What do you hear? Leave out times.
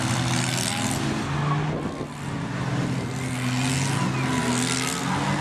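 Demolition derby cars' engines revving up and down hard, with tyres spinning on the pavement and now and then a crash of car bodies slamming into each other.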